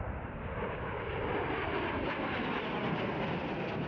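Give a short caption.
AV-8B Harrier II jets flying overhead, a loud jet-engine roar with a whine that slowly falls in pitch as they pass. The sound is two flyover recordings spliced together.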